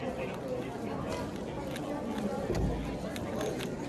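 Angstrom Tornado V3 Pioneer 3x3 speedcube being turned rapidly during a solve, a run of quick plastic clicks over background chatter from a crowded hall. A single dull thump, the loudest sound, comes about three-quarters of the way through.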